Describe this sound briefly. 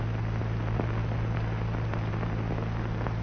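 Background noise of an old film soundtrack: a steady low hum under hiss, with scattered faint clicks and pops.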